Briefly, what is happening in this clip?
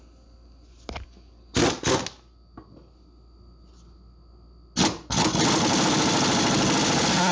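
Air-powered impact wrench loosening the mower's blade bolt.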